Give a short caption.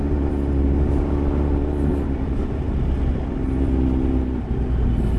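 Kawasaki Ninja sport motorcycle's engine running at low speed on a dirt track, its note rising and falling with the throttle.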